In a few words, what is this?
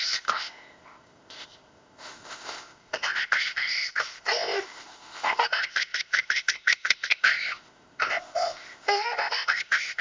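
baby laughter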